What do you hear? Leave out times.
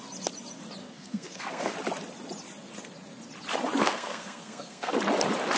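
Hooked snakehead (murrel) thrashing at the water's surface: several bursts of splashing.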